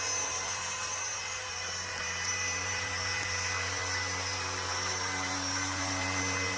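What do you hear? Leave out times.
Blade 200 SRX electric RC helicopter's motor and rotor blades whining steadily in flight.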